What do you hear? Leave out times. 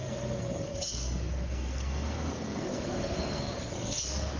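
Hino 500 heavy truck hauling a bulldozer on a low-loader, its diesel engine running at low speed through a tight turn.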